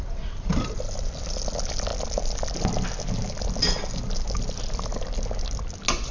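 Thick red-wine beef stew bubbling in the pot, a steady crackle of small pops, while a metal ladle stirs it, with two sharp clinks in the second half.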